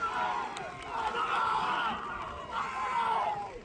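Crowd cheering and shouting, many voices yelling over one another, swelling louder twice in the middle and again toward the end.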